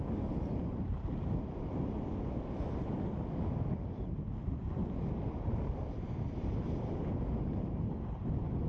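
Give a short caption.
Wind buffeting the microphone of a skier's camera during a fast downhill run, mixed with the rasp of skis on the groomed snow.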